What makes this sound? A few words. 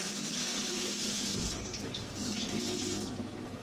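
water tap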